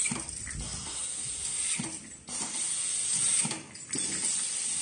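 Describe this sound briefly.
Automatic screw-fastening machine with an electric screwdriver driving screws into padlocks one after another.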